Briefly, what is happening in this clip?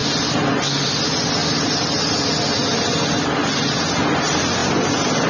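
Praga RN truck's engine running.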